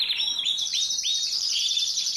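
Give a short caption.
Canaries singing: fast, high trills and chirps that run on without a break, with a few sharp knocks in between.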